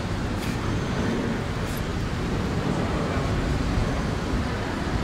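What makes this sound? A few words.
room ambience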